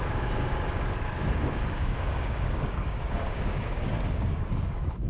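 Motorbike engine running while riding over a dirt track, mixed with heavy wind rumble on the microphone. The noise dies down shortly before the end.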